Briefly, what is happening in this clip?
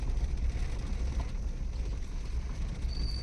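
Steady low engine and road rumble heard from inside a moving vehicle.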